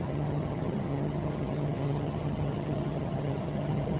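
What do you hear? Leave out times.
Inside a Class 720 Aventra electric multiple unit running along the track: a steady rumble of wheels on rail with occasional knocks over joints.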